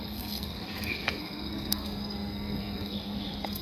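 A steady high-pitched insect trill with a few bird chirps over it, a low steady hum that stops near the end, and a couple of sharp clicks.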